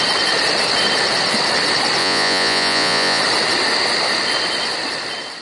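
Steady night chorus of crickets and other insects, a high chirp pulsing about four times a second over a constant trill, fading out near the end.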